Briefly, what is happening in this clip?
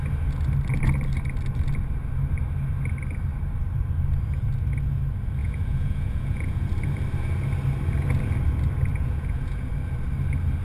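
Land Cruiser HDJ80's turbo-diesel straight-six running as the truck drives along, heard from outside the vehicle as a steady low rumble mixed with road and wind noise.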